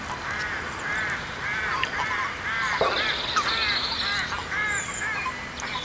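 A faint, steady series of short, arched animal calls, about three a second.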